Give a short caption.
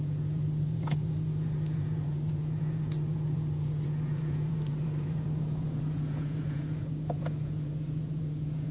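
Steady low hum inside a Kia car's cabin, with a few faint clicks now and then.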